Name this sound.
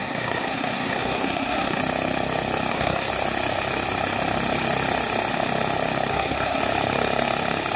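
helicopter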